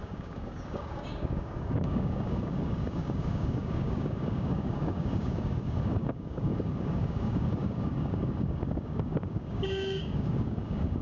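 Steady wind buffeting and road rumble from riding in a moving vehicle, with a short vehicle-horn honk about nine and a half seconds in.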